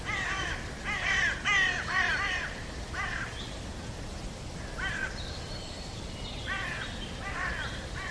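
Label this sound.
bird flock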